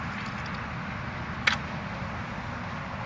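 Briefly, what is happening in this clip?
Water poured from a plastic bucket into a bucket of dry mortar mix, over a steady rushing background.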